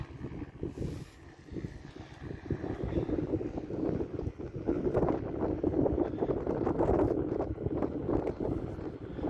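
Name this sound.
wind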